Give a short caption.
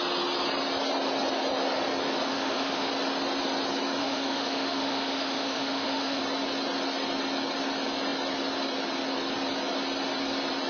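Steady whirring hum of an idling SUV engine.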